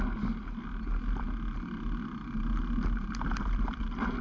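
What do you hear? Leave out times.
Off-road vehicle engine running steadily while driving over a rutted dirt forest track, with scattered knocks from the bumps.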